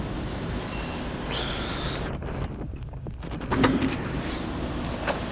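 Steady low rumble of a running vehicle engine, with wind noise on the microphone and a brief knock about three and a half seconds in.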